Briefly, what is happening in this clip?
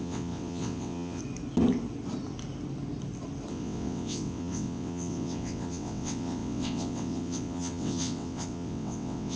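Eggs and plastic steamer baskets handled on a tabletop.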